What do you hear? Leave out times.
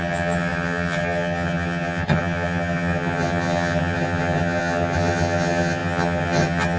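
Myford metal lathe running with a steady hum and faint whine while a round form tool cuts a groove in a piston casting.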